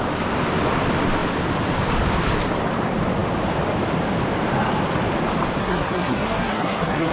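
Stream water running steadily over rocks, a continuous rush.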